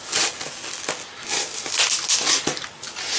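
Shiny black tape wrapped around a small cardboard box crinkling and crackling in irregular bursts as fingers handle it and pick at it, the start of getting a heavily taped parcel open.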